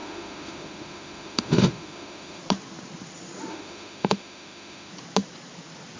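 Handling noise: a jeweler's loupe being positioned over a plastic coin holder, giving about five sharp clicks and taps a second or so apart, with a brief rustle near the start.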